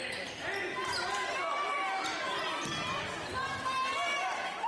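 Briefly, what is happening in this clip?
Live basketball game in a gym: a ball dribbling on the hardwood floor and sneakers squeaking under a steady din of shouting from players, coaches and crowd, echoing in the hall.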